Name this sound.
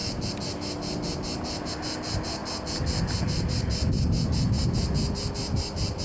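cicada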